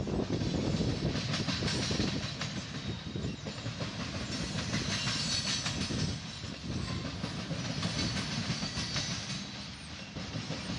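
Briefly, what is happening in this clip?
CSX covered hopper cars of a freight train rolling past close by: a steady rumble of steel wheels on rail, with quick clicks as the wheels cross rail joints.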